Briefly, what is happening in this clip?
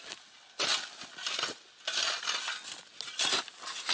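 Metal shovel scraping and scooping gravel and crushed stone on a dirt road to fill potholes.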